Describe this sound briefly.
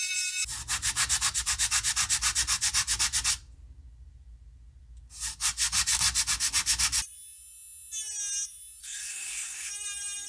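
Pen-style micromotor rotary tool carving and smoothing a small wooden lure body.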